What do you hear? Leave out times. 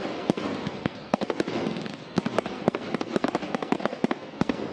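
Aerial fireworks display: a dense, continuous barrage of bursting shells and crackle, with many sharp bangs in quick succession.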